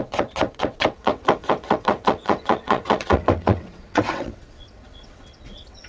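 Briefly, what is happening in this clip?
Food-preparation handwork on wood.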